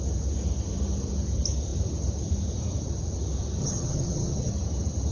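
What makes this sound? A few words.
insects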